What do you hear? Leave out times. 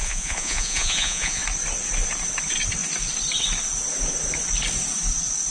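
Streamside forest ambience: a steady high-pitched insect drone throughout, with scattered bird calls and a few sharp clicks over a low rumble.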